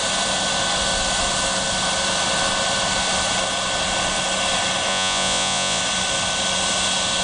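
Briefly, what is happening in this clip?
Westinghouse J34 turbojet engine running steadily on a test stand: a constant jet rush with a steady whine of several held tones, at an unchanging speed.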